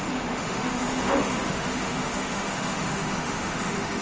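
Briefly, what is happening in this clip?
Iseki TA337 tractor's diesel engine running steadily at low revs as the tractor creeps up the loading ramps into a truck bed.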